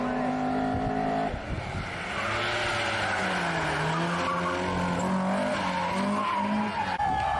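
Race car engine held at high revs, then dropping off about a second in; it revs up and down through the gears as the car comes through the bend and passes close by, with tyre squeal and skidding noise in the middle.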